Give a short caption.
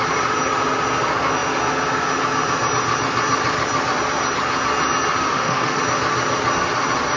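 ECOVACS DEEBOT N20 PRO PLUS robot vacuum running its suction fan in a noise test of its suction levels: a steady whirring hum with a thin, high, steady whine above it.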